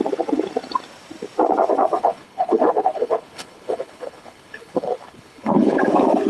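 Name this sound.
wine slurping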